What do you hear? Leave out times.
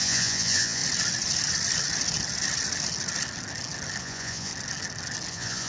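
Spinning reel being cranked to retrieve line.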